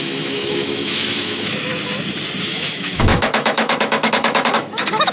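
Steady hiss of a gas brazing torch working on a steel minivan door sill. About three seconds in, a hand hammer starts tapping rapidly on the sheet-metal sill, about a dozen sharp blows a second, with a brief pause near the end.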